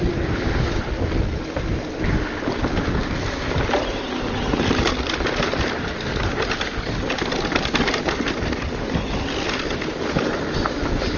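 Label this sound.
wind noise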